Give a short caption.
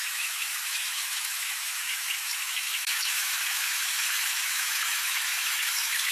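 A steady outdoor hiss with several runs of short, rapidly repeated chirping calls from small animals.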